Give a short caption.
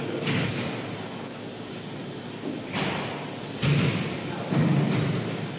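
Basketball game on a hardwood court: sneakers squeak in short, high chirps, and a basketball bounces with sharp knocks several times.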